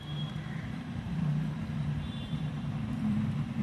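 Low, steady engine hum, growing gradually louder.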